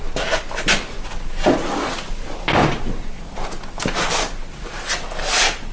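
Heavy MDF door swung open and shut several times on a homemade hinge, a series of swishes and knocks with the loudest knock about two and a half seconds in, as the hinge is load-tested.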